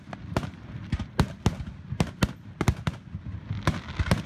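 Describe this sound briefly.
Fireworks display.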